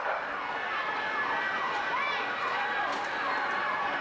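A siren-like wail that falls in pitch over and over, about twice a second, with voices beneath it.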